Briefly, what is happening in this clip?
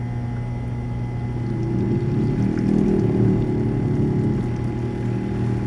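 Benchtop vortex mixer running in touch mode with a plastic tube of natto and sterile water pressed onto its cup.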